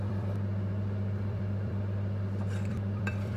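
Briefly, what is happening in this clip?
A wooden spoon knocks and scrapes in a stainless steel frying pan of simmering tofu stew on a gas burner, over a steady low hum.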